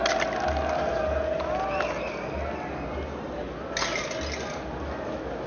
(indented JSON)
{
  "title": "berlin, skalitzer straße: 1st may soundwalk (4) - the city, the country & me: 1st may soundwalk (4)",
  "date": "2011-05-01 23:40:00",
  "description": "1st may soundwalk with udo noll\nthe city, the country & me: may 1, 2011",
  "latitude": "52.50",
  "longitude": "13.42",
  "altitude": "39",
  "timezone": "Europe/Berlin"
}